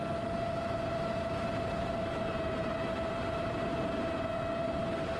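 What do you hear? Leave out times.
iFlight Chimera7 FPV quadcopter's motors and propellers giving a steady high whine that holds one pitch at an even throttle, over a constant rushing noise.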